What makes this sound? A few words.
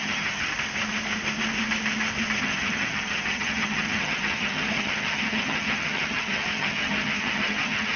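water wheel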